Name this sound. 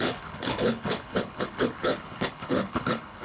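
palette knife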